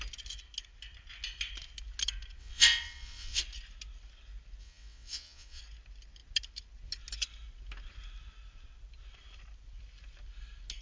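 Wind rumbling on the microphone, with scattered metallic clinks and clanks of climbing hardware knocking on the steel tower lattice; the loudest clank, about two and a half seconds in, rings briefly.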